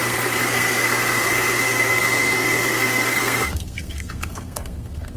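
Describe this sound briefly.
Countertop glass-jar blender running steadily with a whining motor, pureeing a thick chile salsa with liquid.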